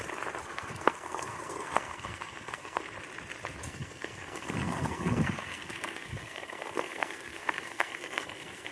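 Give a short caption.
Scooter wheels rolling over a gravel road strewn with dry leaves: a steady crunching crackle of small stones.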